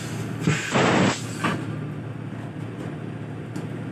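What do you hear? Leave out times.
Semi-automatic PET bottle blow moulding machine at work.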